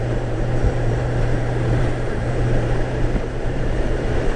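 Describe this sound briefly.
Honda GL1800 Gold Wing's flat-six engine under way with wind rushing past.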